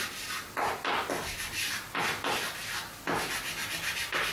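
Chalk writing on a chalkboard: a series of short, scratchy chalk strokes at an irregular pace as two words are written out.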